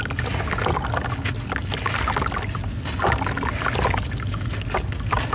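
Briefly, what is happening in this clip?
Soft block of dried white sand cement crumbling in the hands over a tub of water: gritty crunching with many sharp crackles as pieces break, and sand and chunks splashing into the water.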